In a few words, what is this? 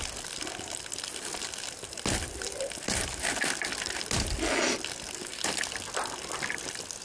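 bamboo splitting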